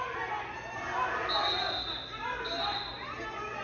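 Several people talking at once in a large gym hall, with two short, steady high tones about a second and a half and nearly two and a half seconds in.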